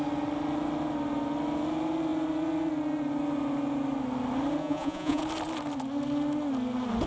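FPV quadcopter's four brushless motors (Lumenier 2206 2000 kV spinning 6045 two-blade props) giving a buzzing whine that wavers up and down with the throttle, then dropping and cutting out about seven seconds in as the quad lands. A short high beep follows.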